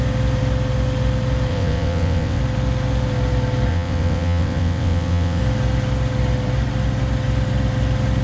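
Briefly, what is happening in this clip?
Boxer 322 stand-on mini skid steer running steadily while it is driven and its bucket is worked, with a steady high whine over the engine note.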